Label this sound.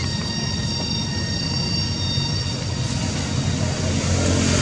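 engine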